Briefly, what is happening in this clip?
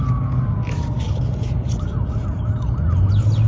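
A siren: one long tone sliding slowly downward.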